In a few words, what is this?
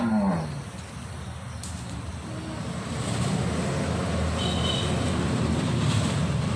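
cow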